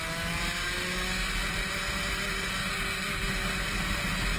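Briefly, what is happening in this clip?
Racing kart engine heard from on board the kart, its pitch climbing on the straights and falling back for the corners, over and over through several corners.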